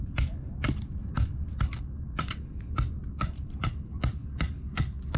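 Quick, steady chopping: about fourteen sharp strikes at roughly two to three a second, over a thin, steady high insect trill.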